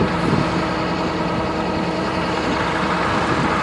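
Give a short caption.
Kubota DC-105X combine harvester running steadily while cutting rice, its diesel engine holding an even note.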